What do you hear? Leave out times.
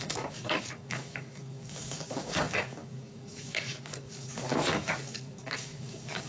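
Paper booklet pages being handled and turned: irregular rustling with a few sharper crinkles and taps, over a faint steady hum.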